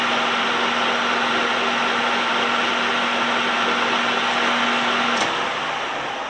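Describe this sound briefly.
Metal lathe running with its chuck spinning a stainless steel shaft: a steady machine whine over a low hum.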